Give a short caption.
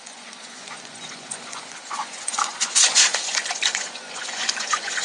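A Dalmatian splashing in a puddle, its paws slapping and stamping the water in irregular splashes.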